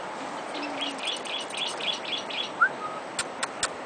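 A small bird chirping a quick run of about seven similar high notes, roughly four a second, then a short rising note, followed by a few sharp clicks near the end.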